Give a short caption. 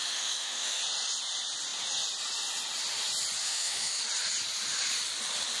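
LMS Princess Coronation Class steam locomotive 46233 Duchess of Sutherland working a train with a rhythmic exhaust beat that grows louder as it approaches.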